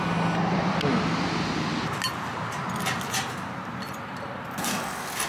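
Metal tongs clinking against a wire grill basket and a plate as grilled chicken wings are set down: a few scattered clinks, the sharpest about two seconds in.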